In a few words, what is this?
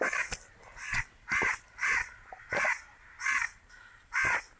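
crow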